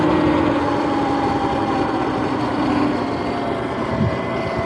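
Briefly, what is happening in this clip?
Sur-Ron X electric dirt bike's motor and primary belt drive whining under way.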